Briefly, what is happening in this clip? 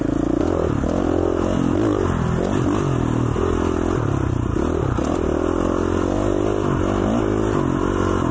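KTM 450 XC-F dirt bike's single-cylinder four-stroke engine running under load on a rough trail, its pitch rising and falling with the throttle.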